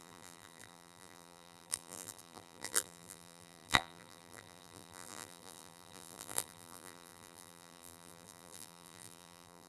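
A small metal spatula clicking and scraping against a miniature frying pan as a tiny pancake is turned and lifted: a few sharp taps, the loudest about three and a half seconds in, with soft scraping between them.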